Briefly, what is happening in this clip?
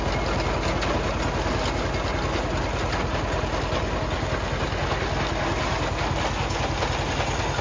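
John Deere 50 tractor's two-cylinder engine running steadily under load while driving a PTO-driven John Deere wheat binder, with the binder's machinery clattering along.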